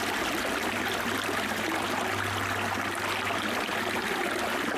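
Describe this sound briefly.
A small rocky stream splashing and gurgling steadily as it spills over a low step between boulders into a shallow pool.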